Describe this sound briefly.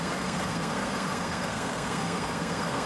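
Hwacheon Hi-M G1 vertical machining center finish-milling graphite with a 4 mm end mill, spindle at 12,000 rpm: a steady, even machining hiss with a thin high whine over it.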